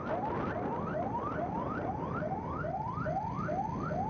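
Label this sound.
siren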